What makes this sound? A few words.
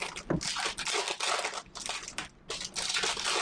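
foil wrapper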